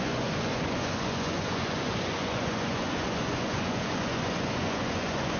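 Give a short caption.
Fast white water of the Merced River rushing through rapids at the drop-off above Nevada Fall: a loud, steady rush with no breaks.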